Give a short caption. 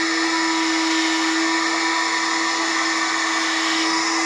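Twin-pad robotic window cleaner running, its suction fan giving a steady hum and a hiss of air as it clings to and crawls over glass.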